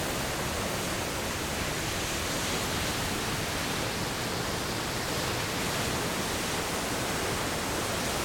Sound of the waves
Zoom H6 +Rode NT4